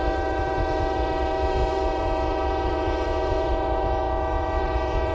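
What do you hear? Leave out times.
Norfolk Southern diesel freight locomotive blowing its air horn in the grade-crossing pattern: long, long, short, long.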